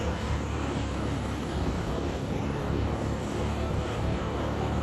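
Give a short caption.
Wind buffeting a phone's microphone outdoors: a loud, steady rumble and rush, heaviest at the low end.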